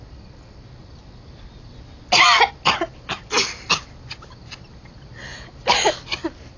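A young woman coughing on her first drag of a cigarette, the smoke catching in her throat. There is one loud cough about two seconds in, then four quick shorter ones, and a second fit of two or three coughs near the end.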